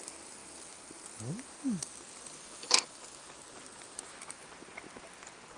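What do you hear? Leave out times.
Camp cooking and table sounds: scattered clicks and taps of utensils.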